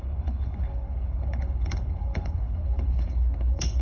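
Screwdriver working the terminal screw of a circuit breaker, making scattered light metal clicks and ticks, the sharpest near the end. A steady low hum runs underneath.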